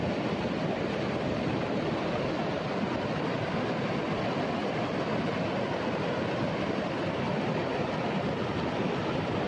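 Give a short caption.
Shallow river rushing over a rocky bed in rapids: a steady, even rush of water.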